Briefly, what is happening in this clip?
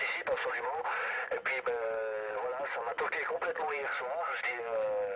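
Voices of CB operators coming through a citizens band radio set on channel 27. They sound thin and narrow, as through a radio speaker, with scattered crackles.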